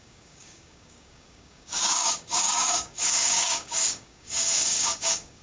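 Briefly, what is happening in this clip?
Aerosol can of starter fluid hissing in a quick series of short spray bursts into the lawn tractor's engine, which has not yet fired.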